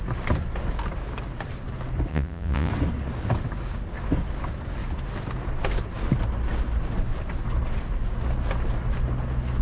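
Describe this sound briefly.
A 4x4's engine running at low speed over a rocky dirt trail, with tyres crunching on gravel and many small clicks and knocks from stones under the wheels.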